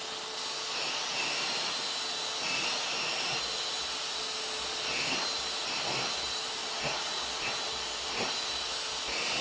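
Vacuum cleaner running steadily with a steady motor whine. Its rush of air changes now and then as the nozzle is stroked along a cat's fur.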